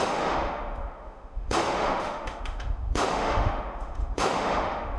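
Four shots from a Star BM 9mm pistol, about one and a half seconds apart, each followed by a long fading echo.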